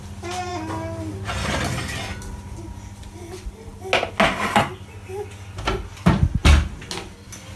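Metal cupcake tin and bakeware knocking and clattering as the baked cupcakes are handled, with a cluster of sharp knocks about four seconds in and another about six seconds in, over a low steady hum.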